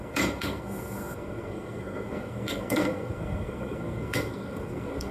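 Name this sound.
spoon and bowl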